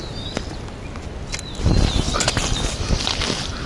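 Hands digging and scooping in wet mud: a run of squelches and slaps that starts about halfway through, after a quieter opening.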